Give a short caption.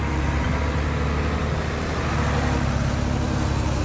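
Diesel engine of a Komatsu D20P bulldozer running steadily, its note shifting up and down now and then as it works.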